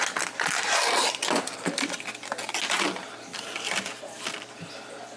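Irregular clicks, taps and light rustling from a fidget spinner being handled and set down on a tabletop, busiest in the first three seconds, then fainter.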